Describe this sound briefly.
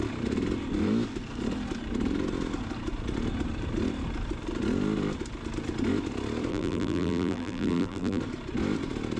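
Enduro dirt bike engine running under load, revving up and down continuously as the bike is ridden.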